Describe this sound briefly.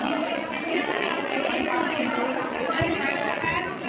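Indistinct chatter of many people talking at once, steady with no pauses.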